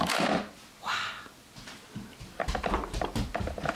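Plastic Play-Doh Autobot Workshop mold press clacking down once with a sharp snap just after the start. This is followed by scattered light clicks and knocks of the plastic press and tray being handled as the moulded Play-Doh is lifted out.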